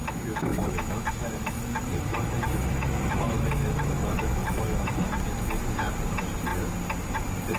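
A car's turn-signal flasher clicking steadily inside the cabin, about three clicks a second, over the low hum of the engine. A single louder knock comes about half a second in.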